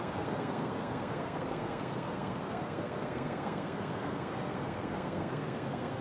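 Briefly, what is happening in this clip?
Steady rushing noise of water churned up by the cruise ship Carnival Mardi Gras as it passes close alongside a pier.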